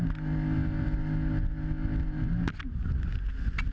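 Jet ski engine running at a steady pitch, until its tone drops out about two-thirds in after a sharp click, leaving a rough low rumble with a few more clicks.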